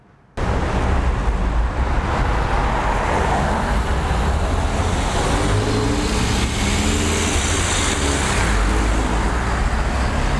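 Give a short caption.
Road traffic noise from a city street.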